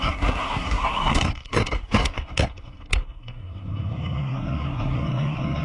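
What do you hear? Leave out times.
Sport motorcycle engine running at a steady high speed on a race track.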